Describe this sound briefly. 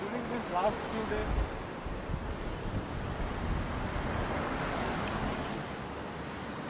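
City street ambience: a steady hum of traffic on the adjacent road.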